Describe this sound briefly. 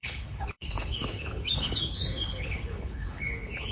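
Songbirds singing outdoors.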